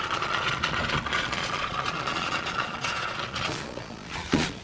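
Foam gun on a can of expanding spray foam dispensing into a gap beside a wall stud: a steady hiss and sputter that fades over the first few seconds. A couple of sharp knocks come about four and a half seconds in.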